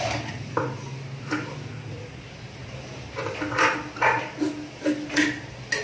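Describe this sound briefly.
Scissors snipping.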